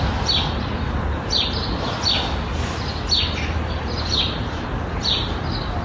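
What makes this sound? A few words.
bird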